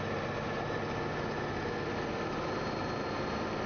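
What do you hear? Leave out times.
Cummins diesel pickup engine with compound turbochargers, heard from inside the cab while pulling onto a highway: a steady, loud engine drone with faint turbo whistles that rise and fall.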